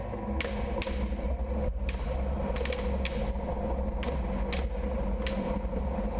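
Battle tank's engine running with a loud, steady deep rumble, heard from on the tank itself. Sharp knocks break in at irregular intervals, about one or two a second.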